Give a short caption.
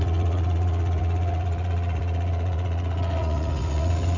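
Fendt 936 tractor's six-cylinder diesel engine running steadily under load, pulling a ten-furrow plough as it goes into the ground.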